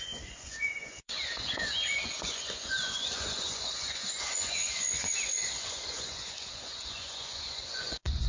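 Wild birds calling faintly: scattered short chirps and whistles, some gliding in pitch, over a low background rumble. Near the end the sound drops out briefly, and a louder low rumble takes over.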